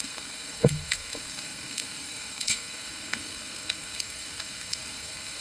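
Lock pick and tension tool working in the keyway of a vintage brass padlock: a few sharp, irregular metallic clicks as the pins are set, the loudest about two and a half seconds in, with a duller knock about a second in.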